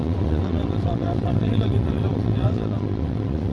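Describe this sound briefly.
Inside a moving car's cabin at highway speed.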